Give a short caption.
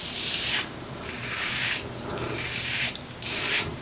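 Blackland Sabre safety razor with a sixth-use GEM PTFE blade scraping through two days' stubble, faint.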